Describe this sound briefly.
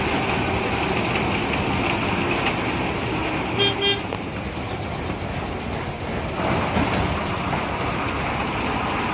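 Steady engine and road noise inside the cabin of a moving MSRTC Ashok Leyland ordinary bus.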